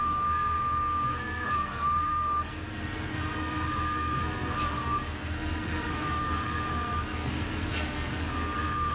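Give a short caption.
Concrete boom pump truck running steadily.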